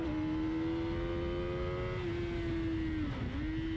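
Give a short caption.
Sports motorcycle engine heard from on board at track speed, rising in pitch under acceleration and falling away under braking, with sudden drops in pitch at gear changes, over steady wind rush.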